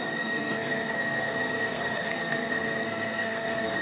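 Steady machine hum with a constant high whine from an idle CNC lathe, with a few faint clicks of control-panel keys being pressed about two seconds in.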